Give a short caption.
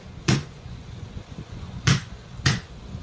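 Hammer blows on a truck wheel.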